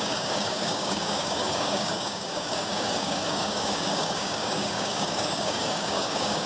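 Small canyon waterfall pouring in a single narrow stream between boulders and splashing into a rock pool: steady rushing water. The fall is running low, with water coming down one side only.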